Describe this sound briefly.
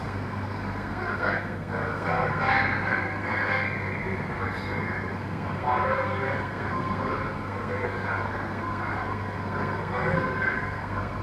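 Indistinct voices talking over a steady low hum, with a faint steady tone running under them.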